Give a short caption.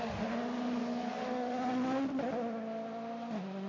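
Ford Fiesta RS WRC rally car's turbocharged 1.6-litre four-cylinder engine running hard at high revs on a gravel road.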